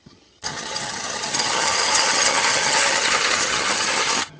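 Electric drum-type drain-cleaning machine running, its motor and spinning cable making a loud, dense whirring noise. It starts suddenly about half a second in and cuts off abruptly near the end.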